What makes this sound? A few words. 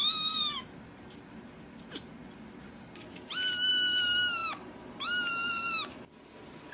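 cat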